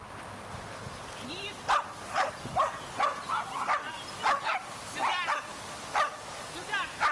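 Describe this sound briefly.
A dog barking over and over, in quick runs of short, sharp barks with brief gaps between them.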